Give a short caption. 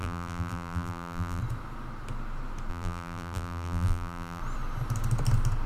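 Computer keyboard keys clicked one at a time, in scattered irregular clicks, over a steady low hum of background noise.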